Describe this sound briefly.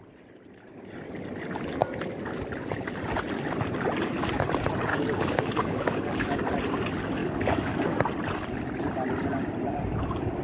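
Water sloshing and splashing as people wade through shallow river water, a steady noisy wash with small splashes throughout.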